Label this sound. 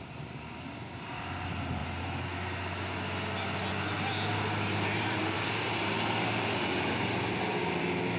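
road traffic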